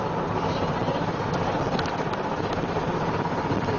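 Steady engine and road noise of a moving car, heard from inside the cabin.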